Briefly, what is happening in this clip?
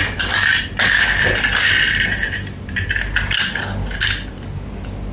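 Quick clicks, taps and crinkles of a small toy car and its plastic packaging being handled.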